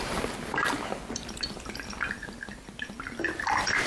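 Mostly quiet room with a few faint, short clicks and ticks scattered through.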